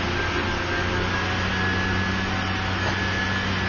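Steady low background hum with a faint hiss, unchanging throughout: room tone.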